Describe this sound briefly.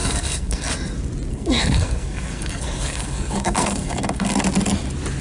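A hand scraping and brushing granular ice and snow on a car's windshield, with scratchy, crunching noises over a steady low rumble.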